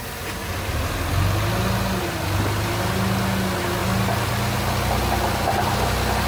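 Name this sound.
dump truck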